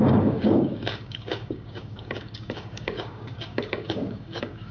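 Close-up eating sounds: a loud bite or mouthful about a quarter second in, then steady chewing with many small wet mouth clicks and smacks.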